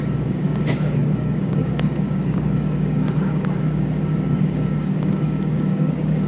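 Steady low drone inside an Airbus A320 cabin on the ground before engine start, with a faint steady high whine and a few light clicks.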